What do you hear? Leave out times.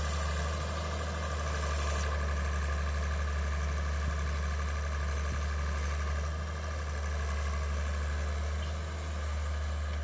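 Hitachi wheeled excavator's diesel engine running steadily while it digs, its level rising and falling slightly.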